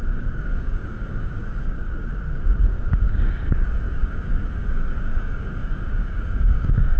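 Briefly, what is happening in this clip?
Low rumble of wind on the microphone, swelling in gusts, over a steady high hum.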